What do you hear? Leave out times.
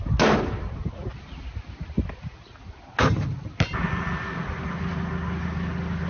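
A basketball knocking against an outdoor backboard and rim, several sharp knocks and thuds.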